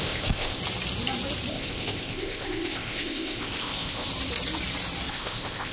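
Steady sizzle of pork deep-frying in a wok of hot oil, with one sharp knock about half a second in.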